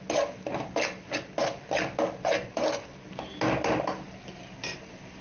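Metal spatula scraping and knocking against a metal pan while stirring and sautéing onion-tomato masala until the oil separates, about two or three strokes a second. The strokes stop about four seconds in, after the loudest pair, with one last knock shortly after.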